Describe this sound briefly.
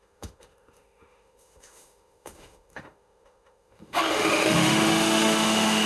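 Corded electric fillet knife running as it slices walleye fillets.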